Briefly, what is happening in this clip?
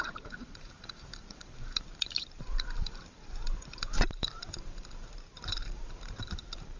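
Irregular clicks, taps and knocks picked up by an action camera sealed in a waterproof housing as it hangs underwater on a fishing line, with a faint steady high whine beneath.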